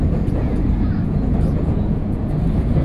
Putuo District, Shanghai - Line 4 (Shanghai Metro)
from Caoyang Road Station to Zhongshan Park Station, Broadcasting messages on the train, Binaural recording, Zoom H6+ Soundman OKM II
Shanghai, China, 23 November, ~14:00